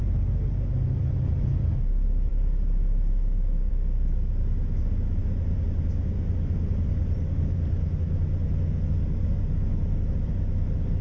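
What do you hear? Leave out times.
Inside a MAN 18.350 city bus on the move: the diesel engine runs steadily under the rumble of road and tyre noise.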